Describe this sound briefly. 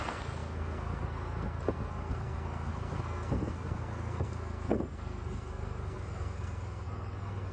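A motor vehicle driving, its engine a steady low hum.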